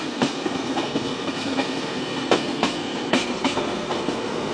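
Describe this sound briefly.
A double-deck electric regional passenger train passing close by: a steady rumble of wheels on rail broken by many sharp clicks as the wheels cross rail joints.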